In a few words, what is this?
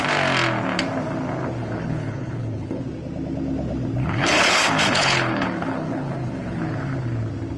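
car exhaust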